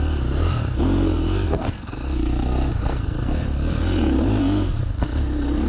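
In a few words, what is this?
dirt bike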